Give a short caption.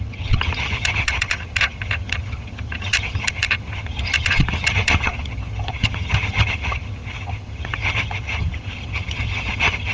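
Close handling noise on the camera: rubbing and rustling broken by many small clicks.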